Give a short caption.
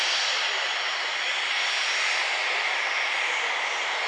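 Cirrus SF50 Vision Jet's single turbofan engine running at idle on the ground: a steady rushing hiss with a faint high whine, swelling and easing slowly.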